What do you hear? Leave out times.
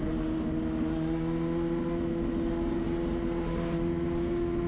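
Yamaha FZ6's 600 cc inline-four engine running under way at steady revs, its pitch creeping slowly upward, heard from on the bike.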